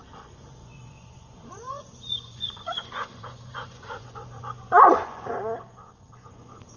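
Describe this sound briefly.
A gray fox calling and a dog whining and barking in scattered short bursts over a steady high insect trill.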